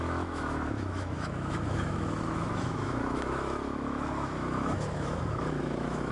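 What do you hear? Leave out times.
Suzuki DR-Z400S single-cylinder four-stroke engine under way on a tight dirt trail, its revs rising and falling continually with the throttle.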